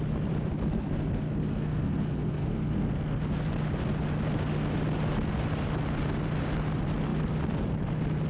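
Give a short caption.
Honda Shadow's V-twin engine running at a steady cruising speed, holding one steady pitch, under wind rushing over the helmet-mounted GoPro's microphone.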